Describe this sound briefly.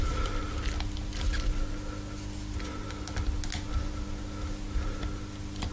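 Light, irregular clicks and taps of a small metal pick and fingers working at the metal end cap of an electric scooter motor, over a faint steady hum.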